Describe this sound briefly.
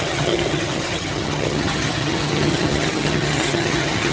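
Märklin model trains running on the layout's metal track: a steady electric whir with a constant low hum.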